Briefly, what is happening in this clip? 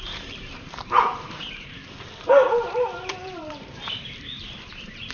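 Dogs barking from behind fences.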